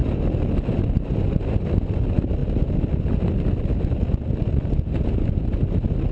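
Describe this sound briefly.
Touring motorcycle ridden at steady road speed: a steady rush of wind on the bike-mounted microphone with the engine running underneath.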